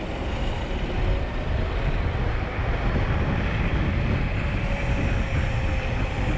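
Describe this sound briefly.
Wind rushing over an action camera's microphone while riding an electric board or scooter at speed, with a steady low rumble and a faint electric motor whine that slides up and down in pitch.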